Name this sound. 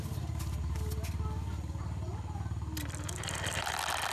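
marbles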